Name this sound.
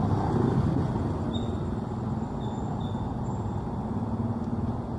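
road traffic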